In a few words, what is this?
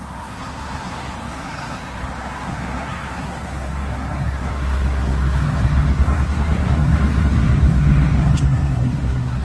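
sparkler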